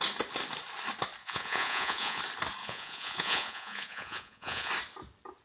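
Paintbrush packaging crinkling and rustling as it is handled, in irregular stretches with a short pause about two-thirds through.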